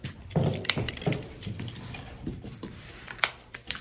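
Irregular clicks and taps as a Shiba Inu is tugged on its leash over an elevator's metal door track, its claws on the floor and the leash and harness hardware clinking, with a few heavier thumps in the first second or so.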